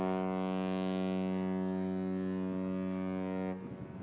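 A ship's horn sounding one long, deep blast at a steady pitch that cuts off just under four seconds in.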